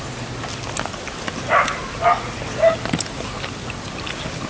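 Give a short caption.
An animal calling in short pitched yelps, about a dozen in small clusters, over a faint low steady hum.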